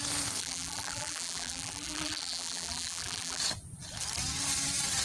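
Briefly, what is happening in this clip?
Cordless electric grass trimmer with a metal cutting blade running while being swept through grass.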